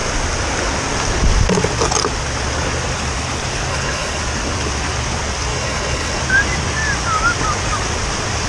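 Small forest creek running steadily over rocks, with two sharp knocks about two seconds in and a short wavering bird call around seven seconds in.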